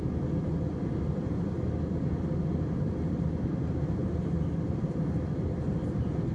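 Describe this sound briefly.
Jet airliner cabin noise in flight: a steady low rush of engine and airflow sound through the fuselage, even in level.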